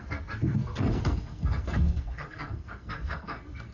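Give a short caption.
Chickens clucking in a coop while a wire cage is carried in and set down on straw bedding.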